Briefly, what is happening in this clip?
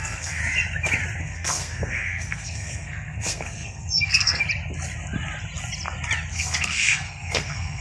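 Many birds calling at once in a dusk chorus, with crows cawing among dense overlapping chirps and short calls.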